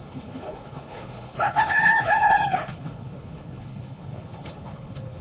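A rooster crowing once, a single call of just over a second near the middle, falling slightly in pitch at its end.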